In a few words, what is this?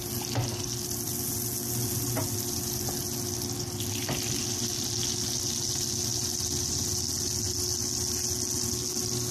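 frying pan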